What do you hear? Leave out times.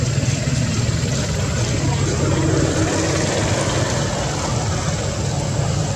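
Steady low hum of an engine running.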